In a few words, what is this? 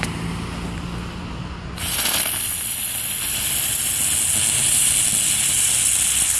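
firework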